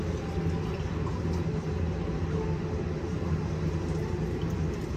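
Kitchen tap running steadily off-camera, filling a glass measuring cup with water.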